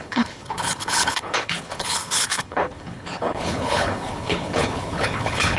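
Hand-tool and metal-part noise as nuts are worked off the heater's mounting studs and the mount is taken off: a quick run of clicks and scrapes in the first few seconds, then softer rubbing and handling.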